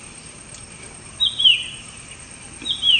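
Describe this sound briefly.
A bird calling again and again, short chirps that drop in pitch and often come in pairs, with a few sharp clicks in between.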